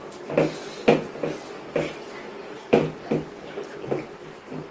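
Eating sounds: two people chewing mouthfuls of rice and curry and mixing it by hand on steel plates, as a string of short, irregular sounds, the loudest about a second in and near three seconds.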